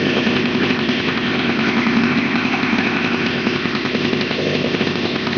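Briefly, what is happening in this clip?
Husqvarna 61 two-stroke chainsaw running continuously, its engine pitch drifting up and down.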